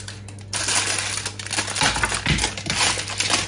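Aluminium foil packets crinkling as they are handled and set down on a perforated metal pizza tray, with a few knocks, the loudest about halfway through.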